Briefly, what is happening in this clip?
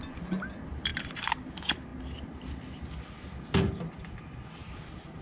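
Olive oil poured from a glass bottle into an empty nonstick frying pan.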